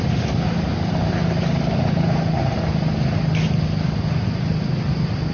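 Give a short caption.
Steady low hum, like a motor running nearby.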